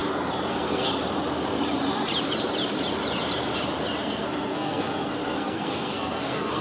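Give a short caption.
Steady background hum of distant city traffic.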